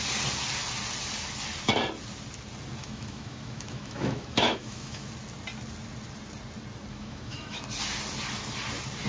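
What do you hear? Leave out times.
Soup boiling hard and sizzling in a carbon-steel wok over a gas wok burner, with a steady low roar beneath.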